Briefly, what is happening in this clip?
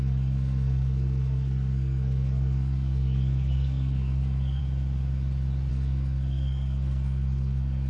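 An engine running steadily off to one side, a constant low hum.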